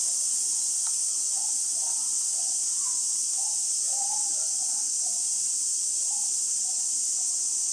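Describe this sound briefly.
A chorus of summer cicadas giving a loud, steady, high-pitched drone.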